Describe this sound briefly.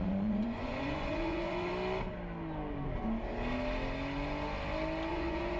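Nissan Skyline R32 GTS-4 drift car heard from inside the cabin, its engine revving up and falling back repeatedly with sharp drops between pulls.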